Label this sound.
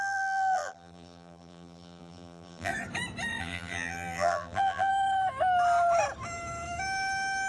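rooster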